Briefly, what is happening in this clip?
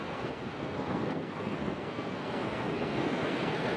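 Steady street-traffic noise from motorbike and car engines, with wind rushing over the microphone as it moves along with the traffic.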